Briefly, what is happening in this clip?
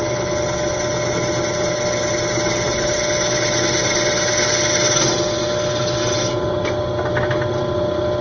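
Benchtop drill press motor running with a steady hum while a small twist bit drills into a fiberglass tube. The bit cuts in two stretches.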